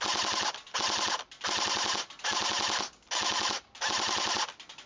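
E&L AKM airsoft electric gun firing on full automatic in about six short bursts of roughly half a second each, each a rapid string of shots from the gearbox cycling, ending with a few single clicks near the end.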